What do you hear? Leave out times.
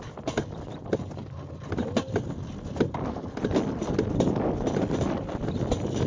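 Flatbed trailer rattling and clanking as it is towed over rough, bumpy pasture ground.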